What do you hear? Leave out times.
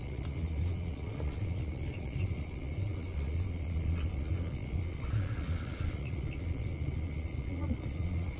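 Crickets chirring in a steady high trill.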